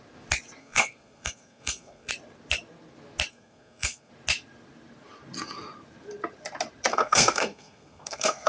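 A run of about ten sharp clicks, evenly spaced about two a second. After a pause come the heavier clunks of the Sony CF-370S cassette-recorder's piano-key transport buttons being pressed, and a steady tape hiss starts at the very end.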